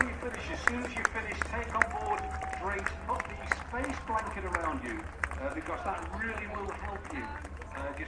The finishing line at the first Brighton Marathon. A slightly irritating event commentator!
18 April 2010, 12:30